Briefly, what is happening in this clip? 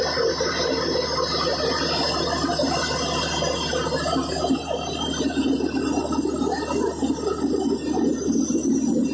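Horizontal directional drilling rig running, a steady, loud machine noise with a rushing hiss.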